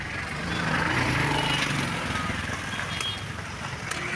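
Street traffic passing, a motor-vehicle rumble that swells about a second in and then eases, with a couple of sharp knocks near the end from a heavy knife chopping palmyra fruit (ice apples).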